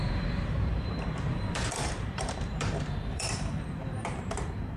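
Metal clicks and taps of a screwdriver and parts against an old sewing machine's metal head as a bar is fitted and its screw set: about eight sharp, irregular clicks over a low steady hum.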